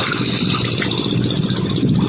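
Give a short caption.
Diesel water-pump engine running steadily, with a few splashes and sloshes of water as the pump's suction hose is moved about in a shallow puddle.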